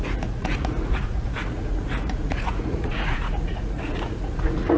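Flexkarda slicker brush drawn again and again through a maltipoo's long coat: faint scratchy brush strokes, about two a second.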